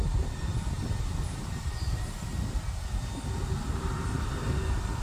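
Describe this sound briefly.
Barebow recurve shot.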